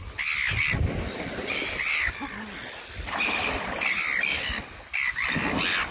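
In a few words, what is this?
gull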